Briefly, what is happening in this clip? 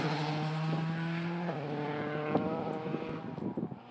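Rally car engine running hard at high revs as the car drives away along the stage.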